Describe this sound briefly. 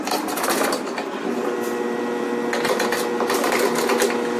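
Irregular clicks, knocks and rattles of plastic trim covers and fasteners being worked loose inside the boot of a BMW E90 to get at the tail lights.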